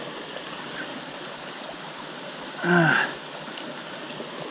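Shallow stream water running steadily, with a man's short wordless exclamation, falling in pitch, about three seconds in.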